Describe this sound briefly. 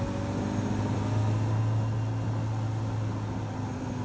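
Motorcycle engine running steadily under way, heard from a camera mounted on the bike, over a steady rush of road and wind noise.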